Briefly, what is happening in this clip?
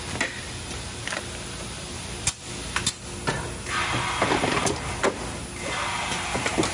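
Automated plastic thermoforming and trimming machinery running.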